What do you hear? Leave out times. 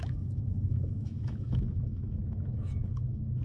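Water splashing and lapping against a kayak hull at sea, with short irregular splashes over a steady low rumble.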